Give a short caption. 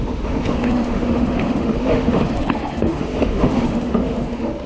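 Mountain bike descending a rough trail: continuous rolling noise from the tyres with frequent knocks and rattles as the bike hits bumps.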